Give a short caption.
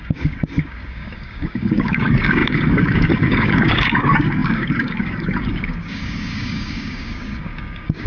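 A diver breathing through a scuba regulator underwater.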